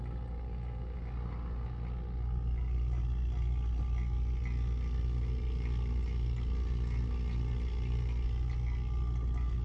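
Refrigerant vacuum pump running steadily with a low hum, evacuating an AC system after a leak repair. It gets louder about two and a half seconds in.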